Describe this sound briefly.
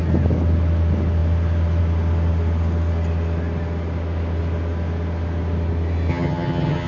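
Steady low rumble of city traffic.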